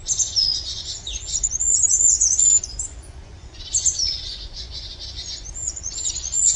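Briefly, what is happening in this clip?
Small songbirds calling.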